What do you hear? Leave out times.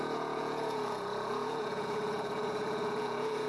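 Motorcycle engine running under load as it pushes a broken-down scooter along by the rider's foot.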